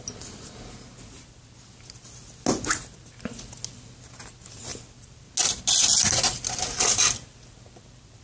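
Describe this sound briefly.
Hands handling a plastic surprise-egg capsule.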